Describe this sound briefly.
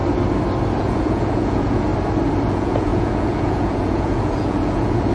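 Steady low hum and hiss of background noise, even throughout, with nothing else standing out.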